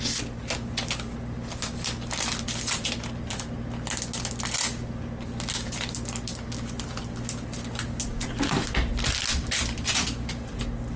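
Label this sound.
plastic packaging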